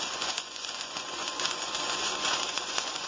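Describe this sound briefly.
Stick (shielded metal arc) welding: after a couple of sharp clicks as the arc is struck.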